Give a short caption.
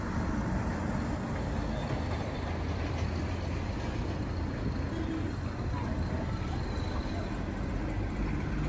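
Tractor engines running as tractors drive past one after another, mixed with passing car engines. The pitch of the engines rises and falls as they pass.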